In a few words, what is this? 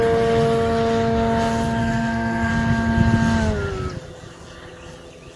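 RC airplane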